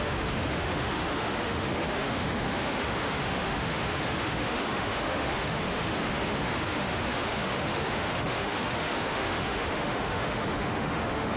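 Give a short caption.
Steady, loud wind rushing over the microphone of a Bajaj Pulsar 180 motorcycle riding at speed, with road and engine noise buried in the rush.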